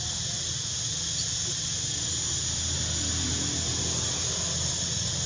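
Steady high-pitched chorus of insects shrilling without a break, over a low steady hum.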